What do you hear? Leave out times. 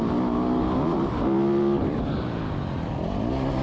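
Motocross dirt bike engine being ridden hard: the engine note repeatedly climbs as the throttle is opened and drops back as it is rolled off.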